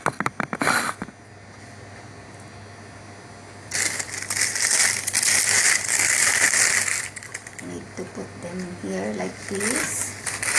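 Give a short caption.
A thin plastic bag crinkling as it is handled and opened.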